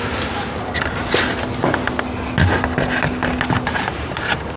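Scattered light clicks and knocks over a faint steady hum in a small room, with one louder knock about halfway through; the sound cuts out for a moment near the end.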